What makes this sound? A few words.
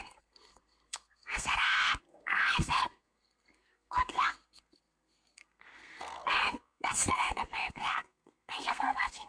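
voice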